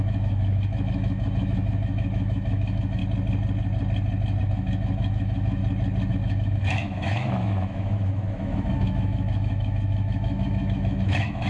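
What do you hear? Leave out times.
Oldsmobile 455 V8 idling steadily through Flowmaster mufflers while the power convertible top cycles.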